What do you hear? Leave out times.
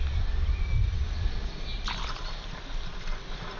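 Petrol being poured from a plastic measuring jug into a lawnmower's fuel tank, a steady trickle of liquid.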